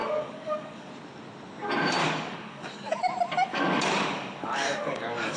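Ring door knocker on a heavy metal door, rapped in a quick run of sharp clanks about halfway through, with hushed voices and laughter around it.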